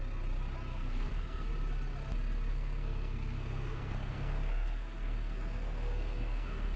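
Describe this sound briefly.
New Holland tractor's diesel engine running steadily, a deep low drone that shifts slightly in pitch a few times.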